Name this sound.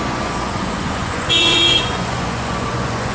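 road traffic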